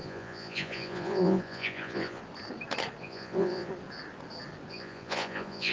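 An insect chirping in a steady rhythm of short high pulses, about three a second, with a few sharp clicks standing out above it.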